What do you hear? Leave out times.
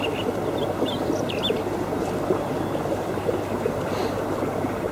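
Small birds chirping now and then, a few short calls at a time, over a steady even hiss of outdoor background noise.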